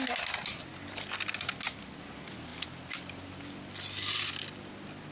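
A BB rifle being handled and readied to fire: a quick run of small clicks and rattles, more clicks a second later, a single click about three seconds in, then a brief rustle.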